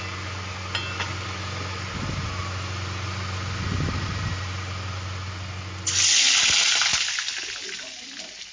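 Hot oil in a kadai bursting into a loud sizzle about six seconds in as the bacha fish go into it, the hiss then fading away over the next three seconds. Before it, a low steady hum.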